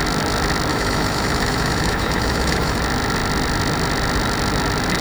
most of the laptops in the office have a serious millage on their parts and processed a lot of data. cooling fans are worn out and rattle terribly.
Poznań, Poland